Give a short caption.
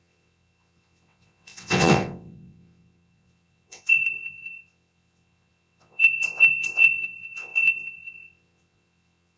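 Microwave oven in use: the door shuts with a thunk, keypad buttons beep several times.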